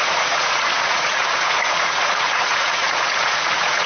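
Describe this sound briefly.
Pork pieces frying in bubbling melted lard in a pot, a steady sizzling crackle; this is the pork being cooked in its fat for carnitas.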